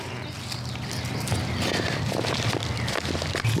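Gloved hands handling a plant in a plastic nursery pot and setting it into the soil and bark mulch: a run of short rustles, scrapes and taps starting about two seconds in, after a quieter start.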